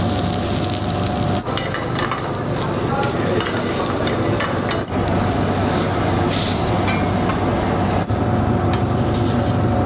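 Chopped onion, garlic and curry leaves frying and sizzling in oil in a steel pan, stirred with a metal ladle, over a steady low hum. The sound breaks off abruptly a few times.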